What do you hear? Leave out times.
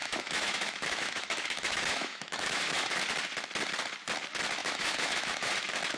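Ground fireworks going off in a rapid, continuous crackle of many small sharp bangs, loud and dense.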